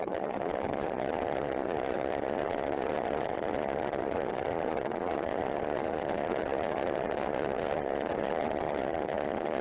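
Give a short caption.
Tanarg flexwing microlight's engine and propeller running steadily at climb power just after take-off, heard with the airflow rushing over the open cockpit.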